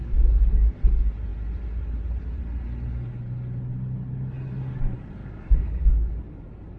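Low vehicle rumble with a steady low hum for about two seconds in the middle, and several loud, low thumps near the start and again near the end.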